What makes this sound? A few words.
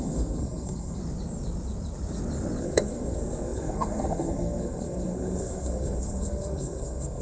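compressor repair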